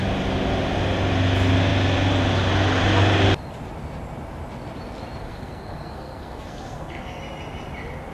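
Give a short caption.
A steady engine or motor drone with a low hum, swelling slightly.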